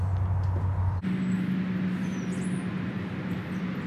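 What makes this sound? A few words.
hum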